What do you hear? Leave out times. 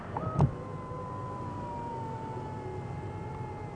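Genesis G90's electric seat motors whining steadily as the power seat adjusts.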